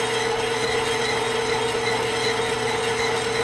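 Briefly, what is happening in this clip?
A few light clicks as the lathe controls are worked.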